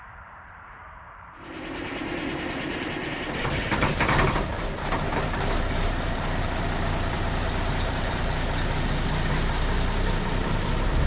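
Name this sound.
truck engine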